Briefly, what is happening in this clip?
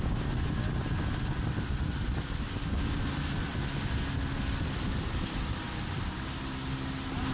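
Evinrude 115 hp outboard motor running steadily at half throttle, driving a 7-metre boat through water that rushes and sprays in the wake.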